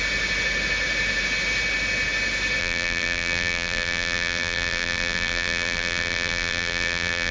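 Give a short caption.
F-4E Phantom II's twin General Electric J79 turbojet engines running steadily at idle: a constant high whine over an even rush of jet noise, unchanging throughout.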